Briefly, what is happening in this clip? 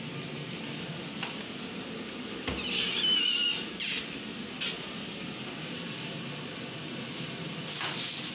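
Metal clatter and scraping from a foil-covered baking tray and an oven being handled: the oven door is opened and the tray is slid onto the oven rack. The noises come in several short bursts.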